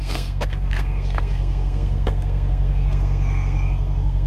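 Range Rover Sport's engine and exhaust running with a steady, deep rumble as the SUV crawls over a rock ledge, with a few sharp clicks and crunches of stones.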